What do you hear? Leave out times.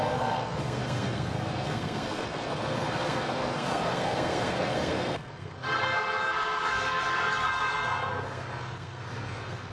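Norfolk Southern diesel freight locomotive's multi-note air horn blowing a chord in a series of long and short blasts as the train approaches. After a pause it sounds long, long, short.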